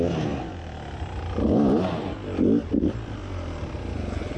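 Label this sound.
dirt bike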